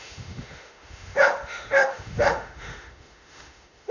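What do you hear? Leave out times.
Wordless yells from men's voices.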